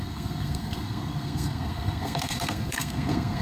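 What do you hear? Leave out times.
Sharp clicks and crackles of a thin plastic drinking bottle handled by a monkey.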